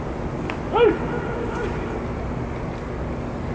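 Steady open-air ballpark background noise, with one short, loud shouted call about half a second in that rises and then falls in pitch.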